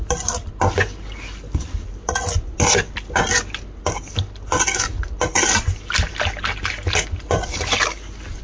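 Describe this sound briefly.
A spoon stirring and tossing salad ingredients in a stainless steel mixing bowl.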